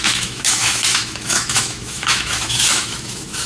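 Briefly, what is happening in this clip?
A sheet of paper being folded and creased by hand on a wooden floor, in irregular short rustles and swishes.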